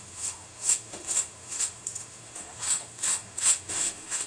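Freshly fried onion samosas crunching and crackling as a hand squeezes and breaks their thin pastry shell: a quick run of sharp crackles, about three a second. The sound of a crunchy and crispy fried crust.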